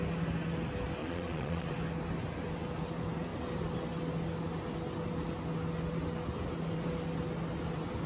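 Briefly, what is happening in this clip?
A wake-surf boat's inboard engine running steadily under way, holding an even hum, over the constant rush of the churning wake behind the boat.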